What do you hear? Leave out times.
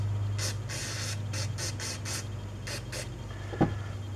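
Aerosol carburetor cleaner sprayed through a thin extension straw in many short squirts of hiss, with a few longer hisses, onto small carburetor parts, over a steady low hum.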